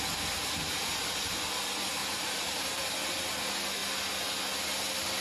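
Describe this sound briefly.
A few light knocks.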